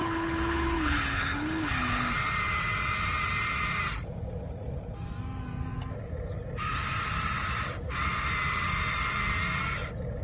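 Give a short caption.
Huina RC excavator's electric motors and gearboxes whining in spurts as the arm, boom and bucket move, starting and stopping and stepping in pitch between moves.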